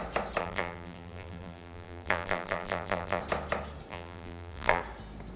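Kitchen knife slicing peeled apples on a plastic cutting board: quick runs of knocks, about six a second, in three short bursts with pauses between.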